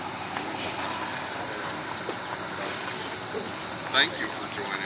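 Insects in the roadside grass trilling: a steady high-pitched drone with a fainter chirp repeating about three times a second.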